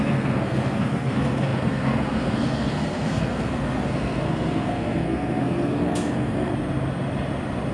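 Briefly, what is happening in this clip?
Excavator diesel engine running steadily with a low rumble as it digs at a construction site, with a few light knocks in the latter half.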